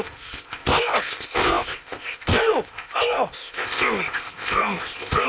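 A man being beaten with repeated punches, about eight heavy blows at a steady pace. Each lands with a dull thud and a short, hoarse grunt that drops sharply in pitch.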